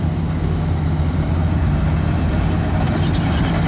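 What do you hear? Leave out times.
Diesel engine of heavy earth-moving machinery running steadily.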